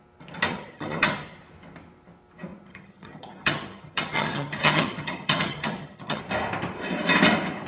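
Metal guide rod of a PhenoX Speed Bar being jostled and angled into the holes of a steel rack frame: irregular metal clicks, knocks and scrapes, a few at first and busier from about the middle on.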